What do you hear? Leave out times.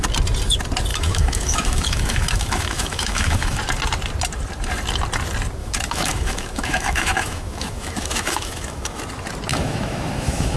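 Dry sage twigs being snapped and fed into a Firebox Nano folding twig stove: an irregular run of sharp clicks and snaps of wood against the stove.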